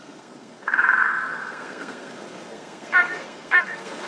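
Spanish imperial eagle calling: one longer call about a second in, then a run of short, sharp calls about every 0.6 s, three of them from around three seconds in.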